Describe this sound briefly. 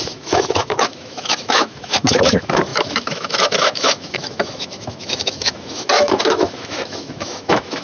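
A steel pointing trowel scraping mortar off a hawk and pressing it into the joints of a brick wall: irregular short scrapes and taps.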